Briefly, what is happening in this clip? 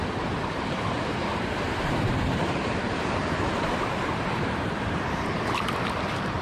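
Surf washing over a shallow rocky reef, with wind on the microphone.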